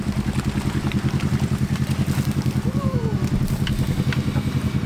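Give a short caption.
An ATV engine running steadily at low revs with an even throb, under load as it tows a drowned four-wheeler out of a pond on a tow strap.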